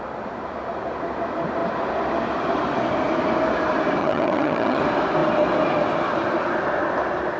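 Alstom Citadis tram passing by on its rails: the rumble of wheels on track with a steady whine, growing louder as it approaches, loudest in the middle, and fading near the end as it moves away.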